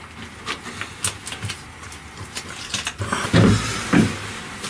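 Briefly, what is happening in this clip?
Handling noises of resin work with a chip brush and a plastic cup: scattered light clicks and taps.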